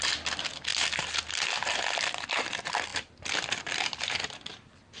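Foil wrapper of a 1993 Upper Deck baseball card pack crinkling and tearing as it is ripped open by hand and the cards are pulled out. The crackling is irregular and stops near the end.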